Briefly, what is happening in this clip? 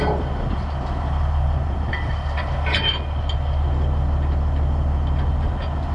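Diesel engine of a 1984 Peterbilt 362 cabover idling steadily.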